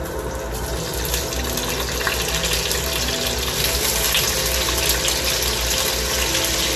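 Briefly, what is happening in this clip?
Sausage links sizzling as they fry in a frying pan.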